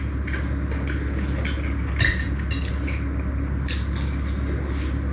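Cutlery clicking lightly against a plate during eating: a few scattered faint clicks, two a little louder about halfway through. A steady low hum runs underneath.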